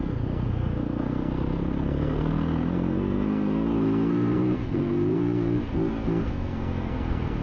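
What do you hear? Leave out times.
2019 Yamaha YZ450FX's single-cylinder four-stroke engine pulling hard under acceleration.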